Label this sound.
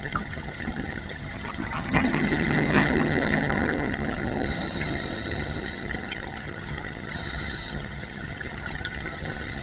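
scuba bubbles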